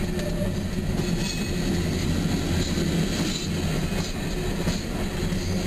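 Empty coal hopper cars rolling past close by: steel wheels and trucks rumbling and clattering steadily on the rails, with a few clicks in the second half.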